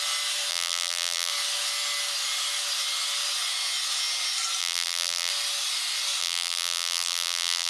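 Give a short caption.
A 4.5-inch Milwaukee angle grinder running with a coarse Scotch-Brite stripping pad against the bottom of a cast iron skillet, steady and unbroken: an abrasive hiss over the motor's steady whine. It is surface prep, smoothing out imperfections in the iron before seasoning.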